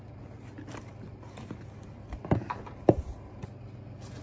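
Light handling noises from a plastic power adapter and its packaging: a few soft clicks and knocks, the loudest about three seconds in, over a faint steady hum.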